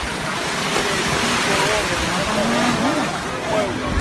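Beach ambience: gentle surf washing on the shore, with distant voices of people in the water.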